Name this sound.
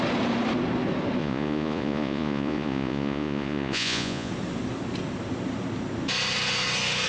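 angle grinder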